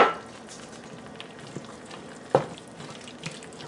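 Sliced carrots and green pepper sliding from a bowl into a stainless steel pot of tomato stew, the rattle ending about half a second in. One sharp knock follows about two and a half seconds in, and a wooden spoon starts stirring the thick stew near the end.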